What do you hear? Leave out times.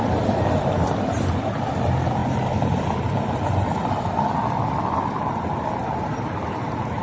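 Steady hum of city street traffic, cars driving past, slowly growing a little quieter.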